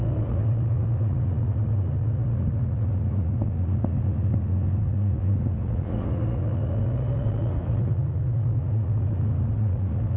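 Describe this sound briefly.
Suzuki GSX1250FA inline-four motorcycle engine running steadily under way, with a rushing road and wind noise underneath.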